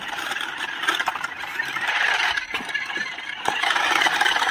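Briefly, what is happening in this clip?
Battery-powered toy remote-control car's small electric motor and gears whirring as it drives over rough concrete, the whine rising and falling as it speeds up and slows down.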